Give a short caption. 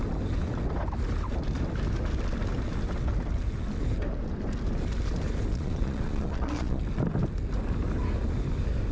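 Wind rushing over a helmet- or bike-mounted action camera's microphone as a mountain bike descends a trail at speed, with a low rumble and scattered knocks and rattles from the bike over rough ground.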